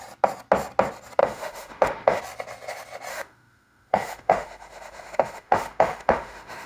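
Chalk tapping and scratching on a blackboard as a few words are handwritten in quick, irregular strokes, with a short pause about halfway through.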